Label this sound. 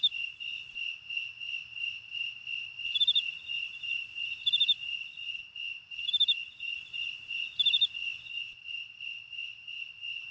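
jackal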